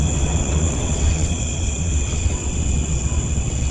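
Steady night chorus of crickets, several high-pitched tones held without a break, over a low rumble.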